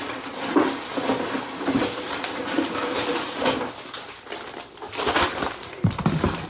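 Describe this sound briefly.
Clear plastic bag crinkling and rustling as it is handled and filled with small medical supplies, with scattered clicks and knocks. It is busiest for the first two-thirds and quieter.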